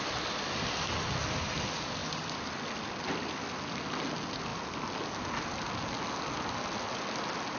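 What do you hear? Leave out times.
Fountain water falling in a curtain and splashing into its stone basin, a steady rush, with road traffic passing behind it and swelling now and then.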